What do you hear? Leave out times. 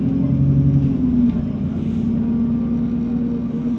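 A 2012 Alexander Dennis Enviro 400 double-decker bus under way, heard from inside the passenger cabin.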